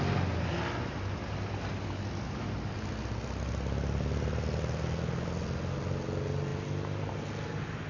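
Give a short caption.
Diesel locomotive of an approaching passenger train running at a distance: a steady low engine drone, with road traffic noise swelling and fading alongside.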